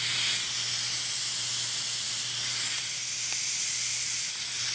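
Compressed-air vacuum ejector of a Piab VGS 2010 gripper hissing steadily as it runs on about 80 psi supply air, its bellows suction cup sealed on a plastic pouch and holding it by vacuum.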